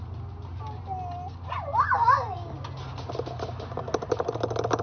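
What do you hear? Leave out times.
Background shop and street noise.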